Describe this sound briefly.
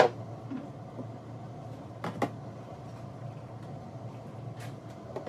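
Plastic food-storage containers being set into a drawer's organizer bins: about five short plastic clacks and knocks.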